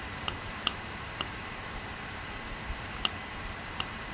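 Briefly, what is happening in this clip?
Computer mouse clicking.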